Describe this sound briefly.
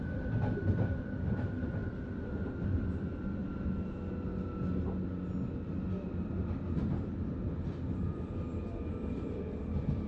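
Jubilee line 1996 Tube stock heard from inside the carriage, running at speed and slowing: a steady rumble of wheels on rail with frequent rail-joint clicks, and a traction-motor whine that falls slowly in pitch as the train slows from about 57 to 34 mph.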